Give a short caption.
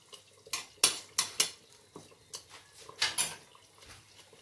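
Dried red chillies and bay leaves sizzle faintly in hot oil in a frying pan.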